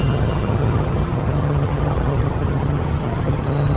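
Steady low rumble of traffic-like background ambience. The high ringing tail of a chime fades out in the first second or so.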